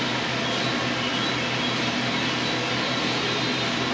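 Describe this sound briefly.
Steady mechanical hum with an even whooshing noise, like a ventilation fan running.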